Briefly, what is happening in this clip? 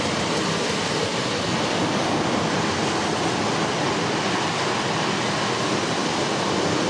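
Class 59 diesel locomotive passing close by.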